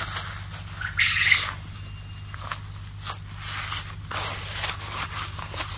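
Gloved hand pressing and working loose potting soil mixed with coco peat around a plant, giving irregular crunching and rustling that is loudest about one and a half seconds in. A steady low hum runs underneath.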